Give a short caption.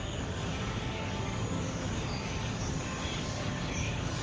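Birds calling over a steady low rumble.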